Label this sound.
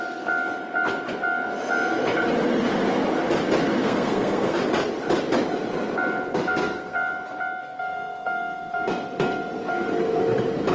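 level crossing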